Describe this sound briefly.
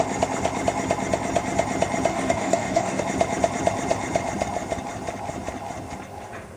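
5-inch gauge Royal Scot model locomotive chassis running on compressed air on its outside cylinders, with the inside cylinder disconnected. Its cylinders and motion beat rapidly and evenly. After the regulator is closed, the beats fade and die away as the wheels coast to a stop.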